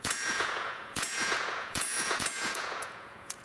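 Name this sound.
pistol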